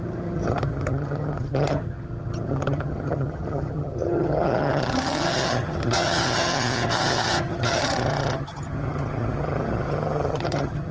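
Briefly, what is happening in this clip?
Straight-piped BMW E39 M5's 4.9-litre V8 exhaust, heard from inside the cabin while accelerating.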